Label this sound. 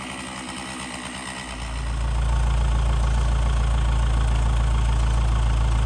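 chainsaw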